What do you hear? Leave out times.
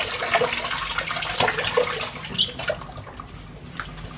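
Water from a tap running into a plastic bucket, with splashing as a dog is washed.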